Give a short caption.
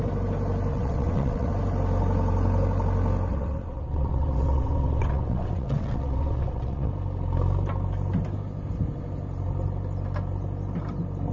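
Diesel engines of a Mahindra 585 DI four-cylinder tractor and a JCB backhoe loader running steadily, with a few knocks and clatter.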